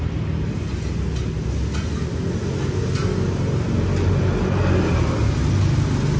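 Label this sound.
street traffic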